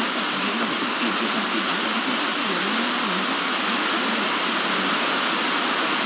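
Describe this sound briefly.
Loud, steady FM static hiss from an SDR receiver tuned to a distant FM broadcast station whose signal has faded into the noise. Only faint wavering traces of the programme audio come through underneath.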